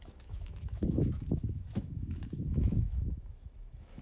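Footsteps and handling noise from a handheld camera being carried, a run of low knocks and rumbles about a second in that fades near the end, with a few light clicks.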